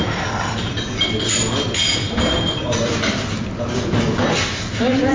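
Glasses and crockery clinking in a busy bar over a murmur of background chatter: several sharp clinks, a couple of them ringing on briefly in the first half.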